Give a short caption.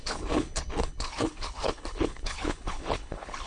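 Close-miked crunching of shaved ice: a metal spoon digging into a glass bowl of shaved ice, and the ice being bitten and chewed.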